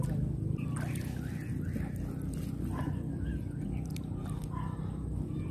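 Wet nylon gill net being pulled in by hand from the water, with scattered small drips and splashes, over a steady low hum.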